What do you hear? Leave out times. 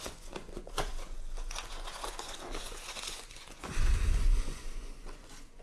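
Clear plastic shrink wrap being torn off trading-card boxes and crumpled in the hand, crinkling on and off, along with foil card packs rustling as they are pulled out of an opened box.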